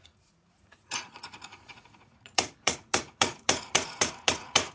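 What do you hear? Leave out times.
Soft nylon-faced hammer striking annealed copper clamped to a former, flanging the plate over around the edge of a hole.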